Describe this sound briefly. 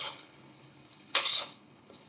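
Steel slotted spoon scraping around a kadhai and tipping fried jackfruit and potato pieces onto a plate.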